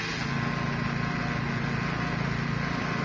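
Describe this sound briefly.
A small petrol engine drives a grass chopper through a belt, running steadily as long grass is fed in and chopped.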